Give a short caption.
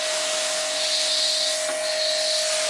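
Btali electric high-pressure washer running: a steady motor-pump whine with the hiss of the water jet.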